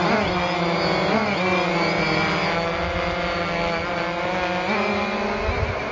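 Quadcopter drone flying close by: a buzzing propeller hum whose pitch keeps shifting up and down as the motors change speed, with a step up about four and a half seconds in. It grows slightly fainter near the end.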